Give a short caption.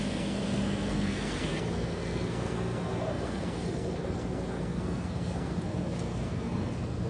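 Jet engines of a four-engine U.S. Air Force C-17 cargo plane running as it taxis, a deep uneven rumble with wind buffeting the microphone.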